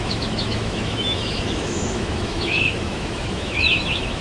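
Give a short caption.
Horse hooves galloping.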